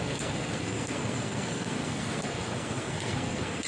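Parathas frying on a large oiled flat iron griddle with a steady sizzle, broken by a few sharp clicks of metal tongs as they are turned.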